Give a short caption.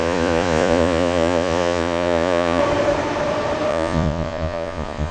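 Silver electric commuter train of Tsurumai Line subway type running close by on the rails. Its traction motors whine steadily higher in pitch as it picks up speed, over the rumble and clatter of the wheels.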